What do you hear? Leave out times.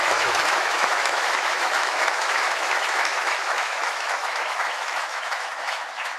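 A large audience applauding.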